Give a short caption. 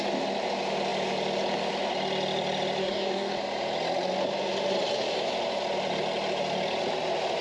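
Branson 2515H compact tractor's diesel engine running steadily as the front-loader bucket, fitted with a tooth bar, digs into hard red clay.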